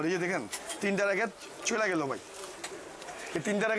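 A man talking in short phrases with pauses between them.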